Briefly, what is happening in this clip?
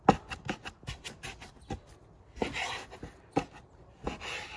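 Hands rolling and rounding portions of soft dough into balls on a floured wooden board: repeated rubbing and scraping strokes with a few light knocks.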